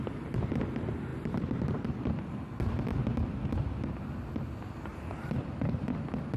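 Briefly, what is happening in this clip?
Fireworks display: aerial shells bursting in a dense, continuous barrage of sharp bangs and crackles, one after another with hardly a break, over a low rumble.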